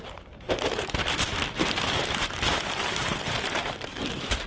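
Newspaper being crumpled and folded by hand around a purchase as it is wrapped: a dense crackling rustle of paper that starts about half a second in.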